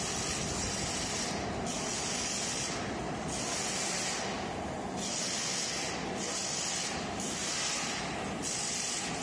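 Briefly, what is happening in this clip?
Loud, steady factory machinery noise.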